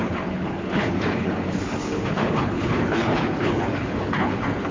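Heavy diesel machinery running steadily as an excavator tows a stuck, loaded Fuso 6x2 dump truck, with irregular metallic clanks and knocks over the engine noise.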